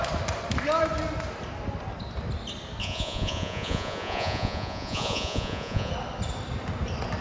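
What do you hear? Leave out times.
Basketball bouncing on a hardwood gym floor during play, with sneaker squeaks and indistinct shouts from players in a large, echoing gym.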